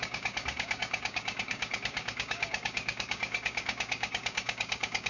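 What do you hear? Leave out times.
Diesel engine of a lift concrete mixer machine running steadily under load, with a rapid, even beat of firing strokes.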